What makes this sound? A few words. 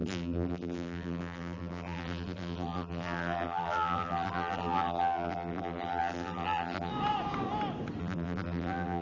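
crowd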